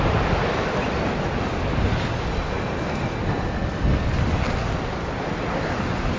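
Steady wind noise buffeting the microphone, over the rushing of sea and waves around a boat.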